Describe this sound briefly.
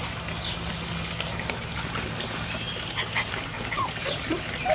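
A litter of puppies giving short, high whimpers and squeaks, scattered throughout, with occasional rustling and light knocks.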